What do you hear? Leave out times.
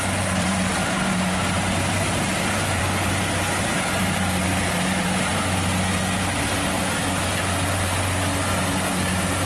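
Kubota DC-70 combine harvester running steadily as it cuts and threshes rice: an even engine drone with a low hum under a dense mechanical hiss.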